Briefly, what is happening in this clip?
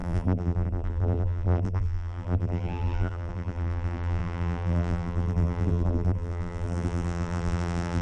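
Wind rumbling on the microphone of an action camera on a moving rider in road traffic.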